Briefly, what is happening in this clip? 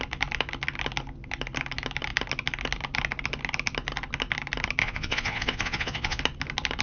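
Sound test of a KBD67 Lite mechanical keyboard with lubed Akko Jelly Silver linear switches, a polycarbonate plate, no PE sheet, KBD stabilizers and Akko ASA Dracula double-shot keycaps, typed on continuously. A fast, steady stream of keystroke clacks.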